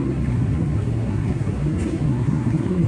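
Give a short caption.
Large Poreba gap bed engine lathe running, a steady low mechanical rumble from its motor and headstock gearing.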